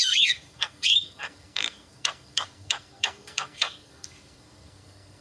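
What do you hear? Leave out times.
Javan myna calling at close range: a run of sharp whistles and harsh notes.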